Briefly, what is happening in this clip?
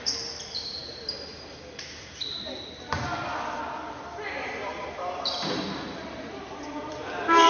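Basketball game sounds in an echoing sports hall: a ball bouncing on the court, shoes squeaking and players' shouts.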